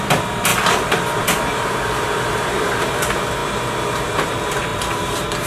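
HP Color LaserJet Pro M277dw colour laser printer running as it prints a demo page: a steady mechanical whir with a faint constant tone, and several sharp clicks in the first second and a half.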